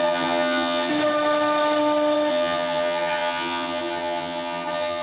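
CNC router spindle running with a steady high whine as its bit carves grooves into a wooden door panel. The sound slowly grows fainter.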